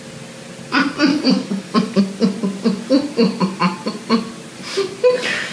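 A person laughing in a long run of quick pulses, about four a second, starting about a second in and trailing off before a brief sharp sound just after five seconds.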